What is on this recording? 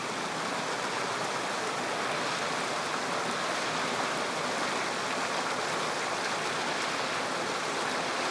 Soundscapes > Nature
Field recording taken at a small, quiet mountain waterfall. The gentle sound of the water and, in the background, the sounds of nature. Recorded with Tascam DR-05